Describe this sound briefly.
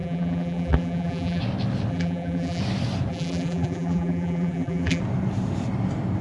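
Cardboard jigsaw puzzle pieces being handled and fitted together on a tabletop: soft scattered taps and rustles over a steady low hum.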